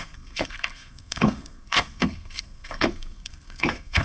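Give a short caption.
Digging into a dry, stony earth bank with a wooden-handled tool and pulling stones loose by hand: irregular knocks, scrapes and clatters of stones and soil, about a dozen sharp strikes with short pauses between them.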